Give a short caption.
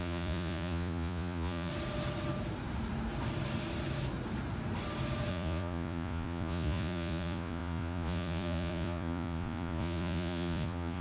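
Automatic spray-painting machine.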